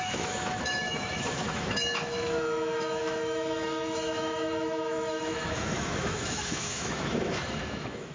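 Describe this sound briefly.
Lehigh Valley Coal Co. #126 steam locomotive chuffing as it draws near and passes close by, getting louder.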